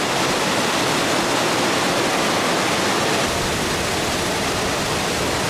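Steady rushing of a mountain river in the gorge, a dense even hiss, with a deeper rumble joining a little past halfway.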